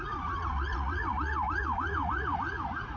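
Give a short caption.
Police car sirens on a highway, switching between a slow rising-and-falling wail and a rapid yelp, over the low rumble of road traffic.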